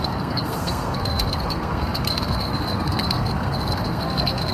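Night outdoor ambience: a steady high-pitched insect trill over a low, even city rumble, with a few faint light clicks.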